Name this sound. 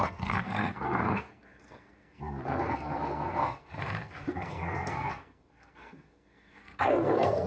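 dog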